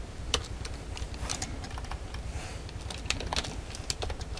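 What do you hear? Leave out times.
Typing on a computer keyboard.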